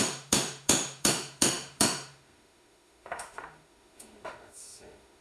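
A hammer tapping a metal rod set on a wine bottle's cork, driving the cork down to just under the rim of the glass neck. There are about seven sharp, even taps at about three a second. They stop about two seconds in, and a few faint clicks and knocks of handling follow.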